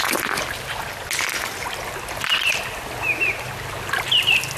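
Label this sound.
water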